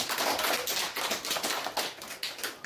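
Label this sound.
applause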